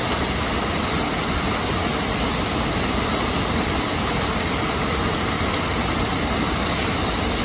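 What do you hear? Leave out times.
Water pouring over a low weir-like waterfall and churning in the foaming pool below: a steady, rushing noise, heaviest in the low range.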